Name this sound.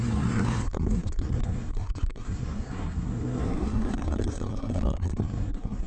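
ATV engine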